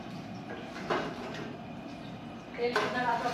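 Steel ladle clanking and scraping in a wok on a gas stove, with one sharp clank about half a second in. A voice speaks over it near the end.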